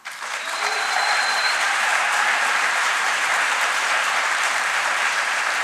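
Audience applauding, starting a moment after the speech stops and holding steady.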